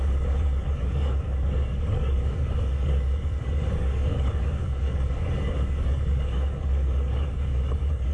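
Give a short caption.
Wind buffeting the microphone as a steady low rumble while a Yamaha YZF-R3's parallel-twin engine runs evenly underneath at a steady cruise.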